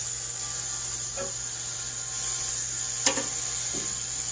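Chicken drumsticks sizzling over hot charcoal on a grill grate, with a few light clicks of metal tongs against the grate as the legs are moved.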